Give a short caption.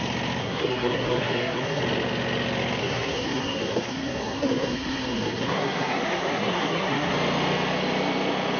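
Frontier OS35 portable bandsaw mill with its engine running and its band blade sawing through a cedar log, a steady engine note under the hiss of the cut.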